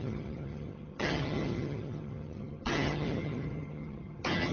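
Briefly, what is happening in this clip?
8-ton hydraulic forging hammer striking a red-hot 4.3-ton 42CrMo steel ingot in open-die forging.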